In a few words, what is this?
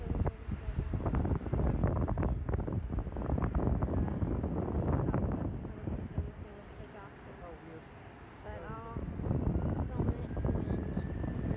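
wind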